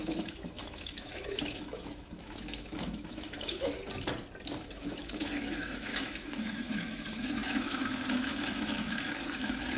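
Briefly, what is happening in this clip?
Tap water running into a stainless steel kitchen sink as hands are washed and rinsed under it, rinsing off a coffee-grounds scrub; the splashing rises and falls as the hands move.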